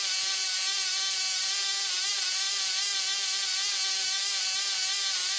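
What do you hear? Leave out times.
Cox .010 Tee Dee two-stroke glow model engine running at full speed, about 27,500 rpm, with its tiny propeller: a steady, high-pitched whine that wavers slightly in pitch.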